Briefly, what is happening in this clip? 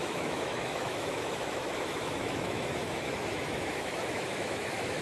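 Muddy floodwater rushing across a road and pouring down the rocky slope above it, a loud, steady rush.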